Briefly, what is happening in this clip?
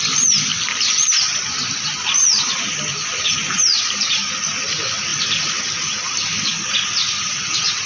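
Birds chirping outdoors.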